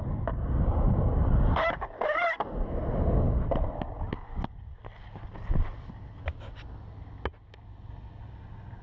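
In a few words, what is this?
skateboard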